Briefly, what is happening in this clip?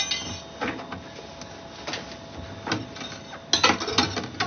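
Clicks and knocks of things being handled and set down at a gas stove during wiping-down.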